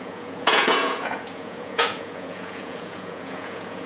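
Cookware clattering against a pan: a scraping clatter about a second in and a single sharp knock at two seconds, over a steady low hiss from the simmering vegetables.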